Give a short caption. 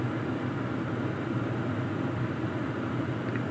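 Steady low hum and hiss of a parked car's cabin with its systems running.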